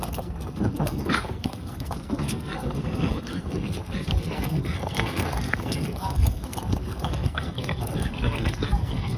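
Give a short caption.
Several leashed dogs out on a walk: dog breathing and snuffling.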